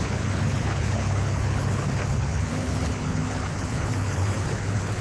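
Steady outdoor background noise, an even rushing hiss with a low hum underneath and no distinct events.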